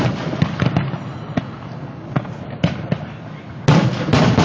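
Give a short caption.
Aerial firework shells bursting.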